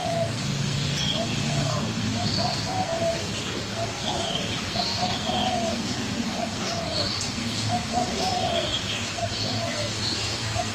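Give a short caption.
Doves cooing softly: short, repeated low notes, with small birds chirping higher up.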